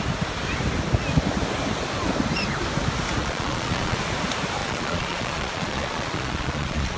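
Surf washing onto the beach, with wind buffeting the microphone in gusts.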